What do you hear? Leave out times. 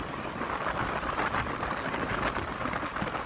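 Steady rushing wind on the microphone, mixed with engine and tyre noise from riding along the road.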